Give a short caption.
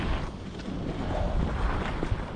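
Skis running down a groomed piste.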